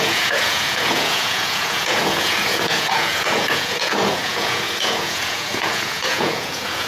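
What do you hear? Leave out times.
Mutton pieces sizzling in hot oil with onion and tomato in a pressure cooker, stirred with a wooden spatula.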